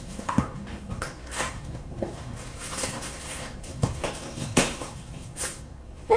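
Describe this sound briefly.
Plastic shrink-wrap and card packs crinkling and tearing as a hockey card box is unwrapped and opened by hand, a run of sharp crackles.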